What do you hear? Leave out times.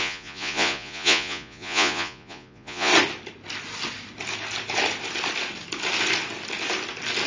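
Irregular rustling and crinkling as a salwar suit's cloth and its packaging are handled and unfolded.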